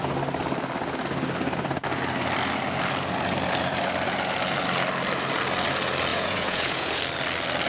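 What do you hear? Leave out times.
Bailey-Moyes Dragonfly ultralight tug's engine and propeller running steadily on the ground, an even, unbroken drone.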